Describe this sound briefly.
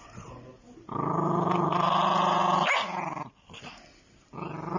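A small dog growling in seven long, drawn-out bouts with short pauses between them, two of them broken by a brief sharp sound.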